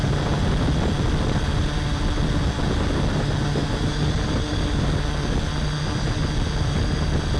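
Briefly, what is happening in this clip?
Hexacopter's six brushless motors and 11-inch propellers running steadily in flight, heard from the onboard camera with a heavy low rumble of prop wash on the microphone.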